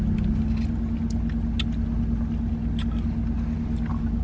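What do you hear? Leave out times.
Steady low hum of a car running, heard from inside the cabin, with a constant droning tone. A few faint light clicks sound over it.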